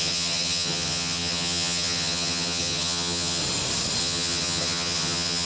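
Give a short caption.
Aircraft turbine engine running steadily, a high multi-tone whine over a constant rush of noise.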